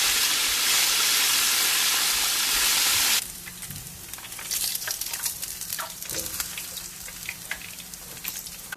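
Chicken drumsticks deep-frying in a skillet of hot oil, a loud steady sizzle that cuts off abruptly about three seconds in. After that, quieter scattered clicks and light rustles as fried pieces are handled on paper towels.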